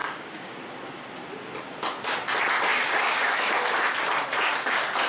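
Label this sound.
applause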